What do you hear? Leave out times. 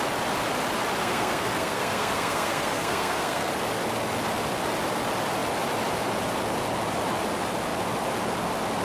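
Cabin noise of an Aero AT-3 light aircraft in level flight: a steady rush of airflow and the Rotax 912 engine and propeller, with a low, even drone underneath.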